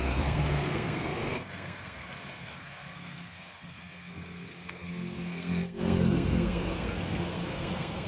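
Oxy-fuel gas welding torch flame hissing steadily while a filler rod is melted into rusted-through steel. The sound drops abruptly about one and a half seconds in and comes back up about five and a half seconds in.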